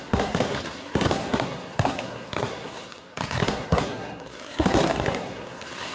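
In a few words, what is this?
fireworks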